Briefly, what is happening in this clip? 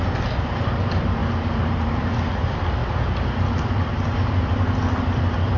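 Diesel engine of a tractor-trailer running at low revs while the trailer is backed slowly, a steady low rumble.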